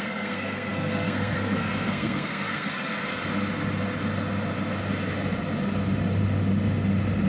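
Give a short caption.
Kubota DC-70 rice combine harvesters running steadily while harvesting: a diesel engine drone under the clatter of the cutting and threshing gear.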